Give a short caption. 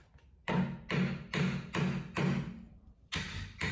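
Hammer blows on a restored bench vise that has a wooden block clamped in its jaws.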